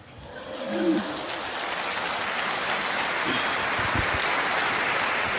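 Concert audience applauding, swelling up within the first second and then holding steady.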